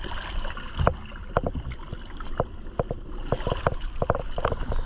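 Water splashing and irregular knocks against a small boat's hull, over a low rumble of water and wind.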